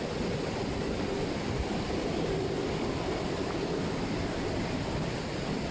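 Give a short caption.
Mountain stream rushing through a limestone gorge.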